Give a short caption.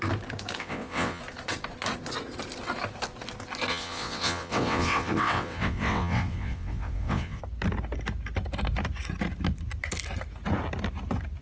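Old staples being pried out of wooden tambour slats with a flat metal multi-tool blade: an irregular string of small sharp metal clicks and light scrapes, with pulled staples clinking as they are gathered into a tin.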